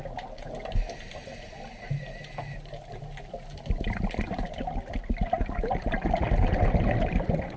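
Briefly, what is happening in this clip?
Scuba diver breathing through a regulator underwater: a hiss on each inhale.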